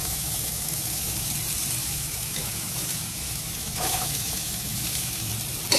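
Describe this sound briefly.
Elephant foot yam pieces and chopped onion frying in hot oil in a pan, a steady sizzle, broken by three sharp stirring strokes against the pan.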